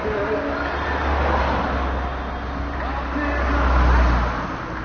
Kapellen, België - Sluitingsprijs Putte - Kapellen
the last cycling race of the year in Putte - Kapellen
waiting for "the peleton"
Kapellen, Belgium